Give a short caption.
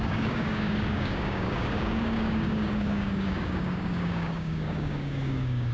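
Sport motorcycle engine under way with steady wind rush on the mounted camera's microphone.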